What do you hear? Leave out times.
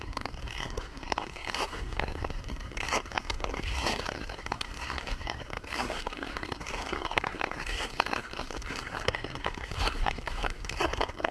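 Ice skate blades scraping and gliding over natural lake ice: a continuous scratchy hiss made of many short strokes.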